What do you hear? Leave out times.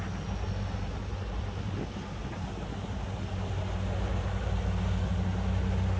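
Heavy diesel earthmoving machine engine running steadily under load, a deep constant drone.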